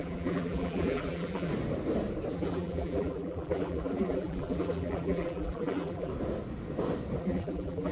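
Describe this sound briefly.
Running noise of a JR Kyushu 817-series electric train heard from inside the carriage: a steady rumble of wheels on track with the clickety-clack of the rail joints.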